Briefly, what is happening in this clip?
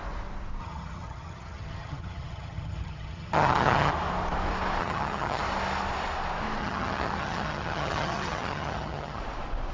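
A small hatchback's engine revving hard, its pitch rising and falling again and again with gear changes and corners, over tyre and road noise.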